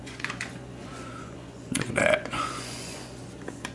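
A short vocal sound about two seconds in, followed straight after by a brief papery rustle as a pouch of cheese sauce powder is torn open, with a few small handling clicks and a low steady hum underneath.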